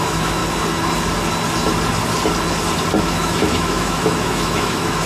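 Electric blender running steadily at full speed, grinding a sharbat of soaked dried apricots, tamarind pulp, sugar and ice, with a few faint knocks.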